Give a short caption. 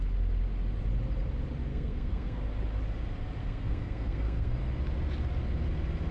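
Car engine running at low revs with tyre and body rumble as the car crawls along a bumpy dirt forest track, heard from the car itself.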